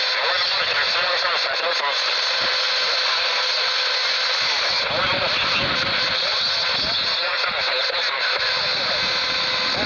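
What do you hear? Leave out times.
Shortwave world receiver tuned to 7.085 MHz.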